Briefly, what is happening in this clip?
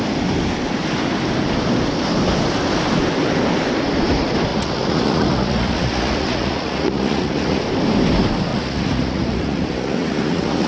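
Whitewater rapids rushing loudly and steadily around a kayak being paddled through them, heard close up with water splashing against the boat and paddle.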